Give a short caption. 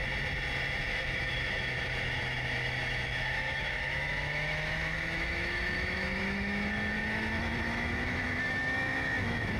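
BMW S1000XR motorcycle's inline-four engine heard from an onboard camera with steady wind rush.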